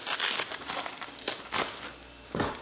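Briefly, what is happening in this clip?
Pick-and-pluck case foam being torn apart by hand.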